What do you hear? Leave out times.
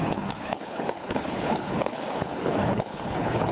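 Aerial fireworks bursting in a near-continuous, rapid barrage of bangs.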